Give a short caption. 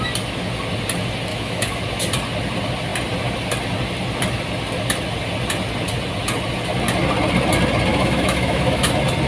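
KAI CC 203 diesel-electric locomotive sounding one short horn blast of several tones.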